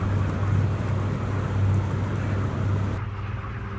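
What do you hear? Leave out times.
A crowd of broiler chickens clucking, with a few short high peeps, over a steady low hum. The sound shifts abruptly several times as the clips change.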